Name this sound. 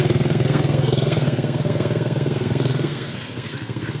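engine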